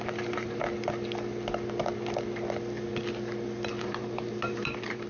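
A spoon stirring flour into wet pumpkin cookie batter in a glass bowl, with irregular clicks and taps of the spoon against the glass. A steady low hum runs underneath.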